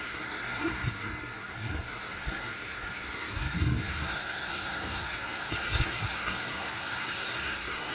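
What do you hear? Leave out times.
Steady machinery hum and hiss in a large industrial hall, with several faint steady tones.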